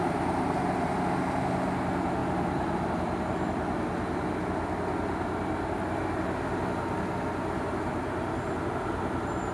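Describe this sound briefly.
A 1990 Nissan 300ZX Twin Turbo's VG30DETT twin-turbo V6 idling steadily.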